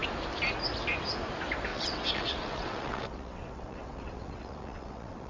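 Small birds chirping in short, scattered calls over a steady outdoor hiss. The chirps thin out about halfway through, and the hiss carries on a little quieter.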